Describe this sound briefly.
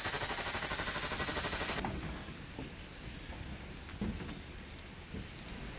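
A cicada buzzes loudly and high-pitched, with a fast pulsing texture.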